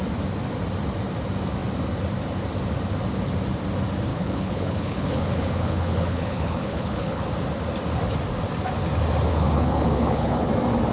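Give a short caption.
Cabin sound of a Cessna 208B Grand Caravan's single turboprop engine and propeller during landing.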